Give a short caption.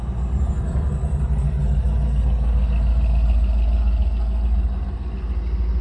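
Classic cars driving past one after another, engines giving a low, steady rumble that swells as each passes.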